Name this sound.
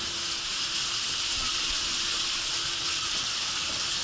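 running water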